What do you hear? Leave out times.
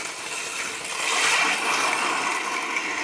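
Plastic filament-spool wheels of a wooden kart rolling fast over a concrete floor.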